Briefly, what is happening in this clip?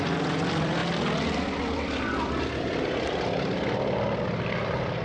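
Propeller-driven Yak-52TW aerobatic planes droning overhead on their M-14P radial engines.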